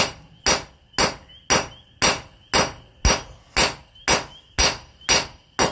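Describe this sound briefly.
Steady blacksmith hammering.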